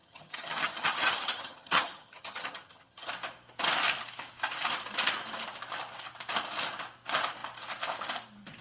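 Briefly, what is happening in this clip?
A shipping mailer and packing material crinkling and rustling as a sweater is packed in by hand.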